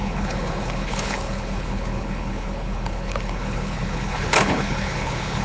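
Steady low hum of an idling vehicle engine, with a couple of knocks near the end.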